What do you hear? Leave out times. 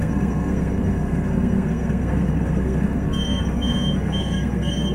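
Underfloor diesel engine of a Class 172 DMU running steadily, heard from inside the passenger saloon as the train comes to a stand.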